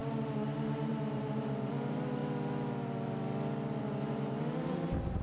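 Quadcopter drone's motors and propellers humming faintly, several steady tones together, then cutting off suddenly about four and a half seconds in and leaving a faint hiss.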